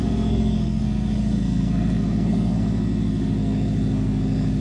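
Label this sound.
car engine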